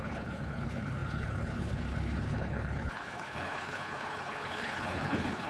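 Kubota DC-70 Plus combine harvester's diesel engine and machinery running steadily, a low hum with a thin steady whine above it. The low hum shifts abruptly about two and a half seconds in.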